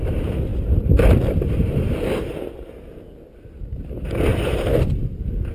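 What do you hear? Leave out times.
Wind rushing over a skier's camera microphone, mixed with skis scraping and hissing over small moguls.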